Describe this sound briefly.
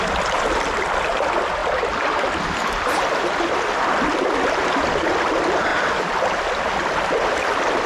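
Creek water running steadily over a shallow riffle, an even rushing and babbling.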